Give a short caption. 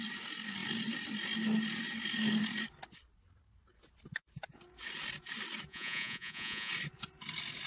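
Turning tool cutting into a spinning wooden bowl on a wood lathe, hollowing a recess in its face: a scraping hiss in repeated passes, broken now and then by short pauses when the tool comes off the wood.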